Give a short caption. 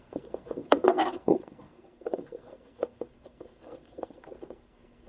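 Screwdriver working the small screws out of a radio's metal bottom cover: irregular small clicks and scrapes of the tip and screws against the metal case.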